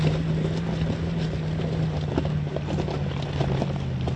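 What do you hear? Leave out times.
Mercedes G-Class V8 engine running at low, steady revs as the SUV crawls along a gravel track, with tyres crunching over loose stones.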